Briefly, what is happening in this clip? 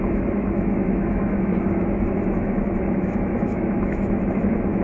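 A pot of broth boiling over a steady kitchen hum.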